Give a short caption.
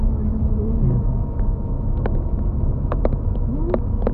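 Car interior while driving: a steady low engine and road rumble.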